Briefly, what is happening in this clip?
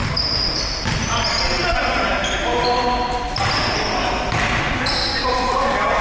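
Live basketball game sounds in a sports hall: a basketball bouncing on the hardwood floor, short high squeaks of sneakers, and players' voices calling out, with the sound echoing in the hall.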